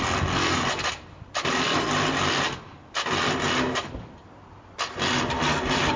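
Electric hoist on a gantry crane running in four short bursts, stopping and starting each time, as it lowers a boat onto a dolly.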